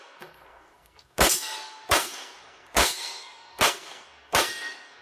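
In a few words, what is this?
pistol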